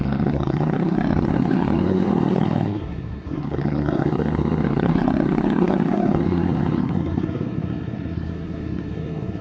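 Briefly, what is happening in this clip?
Yamaha Road Star V-twin cruiser riding along through loud aftermarket pipes.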